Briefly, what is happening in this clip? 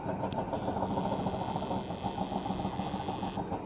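Heavy diesel engine of construction machinery running steadily, with a fast, even pulse.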